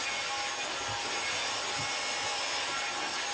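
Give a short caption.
Hot-air blower running steadily, a fan hiss with faint steady whining tones, heating the door's plastic vapour barrier film so its old adhesive will stick again. A few faint knocks and rubs from handling the film.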